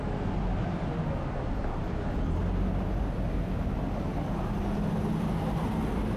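Street traffic noise, steady throughout, with a vehicle engine's low hum joining about two seconds in.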